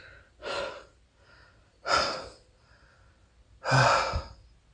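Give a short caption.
A person breathing heavily.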